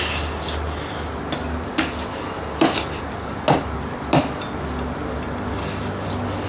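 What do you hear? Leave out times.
Meat cleaver chopping through a side of pork ribs onto the cutting surface: about eight sharp, irregularly spaced chops.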